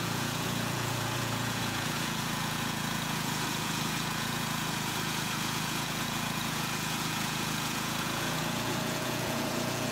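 Two-stage snowblower's small gas engine running steadily under load, its auger and impeller churning through a snowbank and blowing a high stream of heavy snow out of the chute without clogging. The noise cuts off suddenly near the end.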